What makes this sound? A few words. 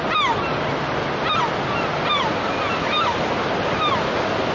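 sea waves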